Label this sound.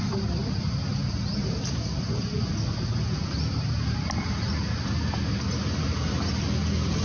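ambient noise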